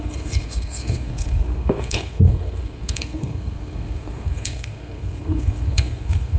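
A small screwdriver driving a screw into the plastic motor housing of a toy hexacopter: faint scratching, a soft knock and a few sharp plastic clicks.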